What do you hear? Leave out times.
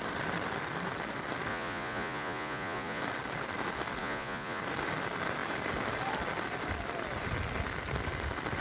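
Rain falling on a paved street, a steady hiss of rain.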